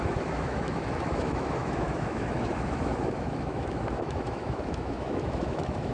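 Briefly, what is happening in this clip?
Wind and road noise inside a car at highway speed, with its engine running steadily underneath.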